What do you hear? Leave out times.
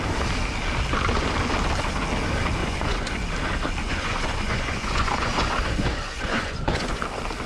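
Transition Spire 29er mountain bike descending a loose, rough trail: tyres rolling over dirt and rocks and the chain and frame rattling over many bumps, with continuous wind rush on the camera microphone.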